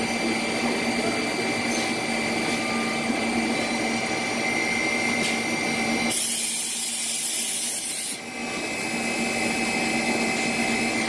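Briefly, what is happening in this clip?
Nomura NN-16SB6 Swiss-type CNC lathe running a machining cycle.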